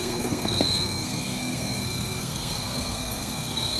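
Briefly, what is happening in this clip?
Evening insect chorus of crickets and katydids.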